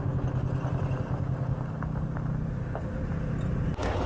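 A vehicle engine running with a steady low hum that slowly fades, as if the vehicle is moving away, with a few faint ticks about halfway through.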